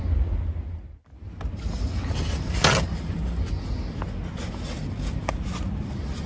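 Small kitchen handling sounds at a frying pan: light clicks of a glass jar and a silicone brush, and a sheet of paper rustling, loudest about two and a half seconds in, over a low steady rumble.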